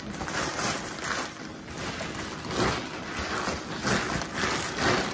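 Plastic shipping bags rustling and crinkling as they are handled and sorted, in uneven spells of crackling noise.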